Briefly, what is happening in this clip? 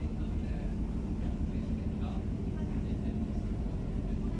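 Passenger ferry's engine running with a steady low rumble and drone, heard from on board.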